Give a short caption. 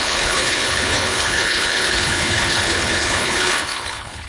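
Corded electric fillet knife running as it cuts the fillet off a catfish.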